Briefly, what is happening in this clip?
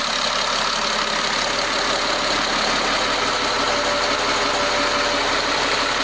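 A pair of Caterpillar marine diesel engines idling steadily, heard up close inside a boat's engine room.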